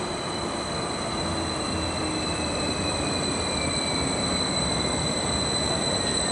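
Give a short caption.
A train running through the station, its rumble growing slowly louder, with a steady high-pitched whine over it.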